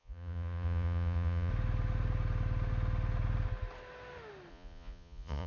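Touring motorcycle's engine running with a pulsing rumble and shut off about three seconds in. A steady whine carries on after it and winds down in pitch, and a single knock follows near the end.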